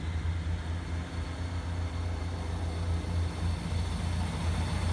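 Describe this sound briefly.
GWR Class 158 diesel multiple unit idling.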